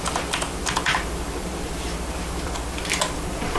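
Typing on a computer keyboard: a quick run of keystrokes in the first second or so, then a couple more about three seconds in, over a steady low hum.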